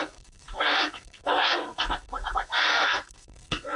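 Plastic scraper rubbed over transfer tape in about six short, faint scraping strokes, burnishing the tape down onto adhesive vinyl.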